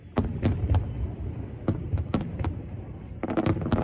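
Aerial firework shells bursting: about half a dozen sharp booms spread over the first three seconds, then a quick run of bangs near the end.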